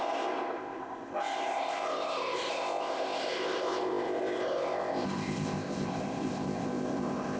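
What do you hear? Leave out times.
A freight locomotive's air horn sounds a shorter blast.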